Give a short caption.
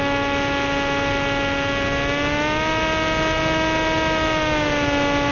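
Motor and propeller of a radio-controlled model airplane heard from a camera on board.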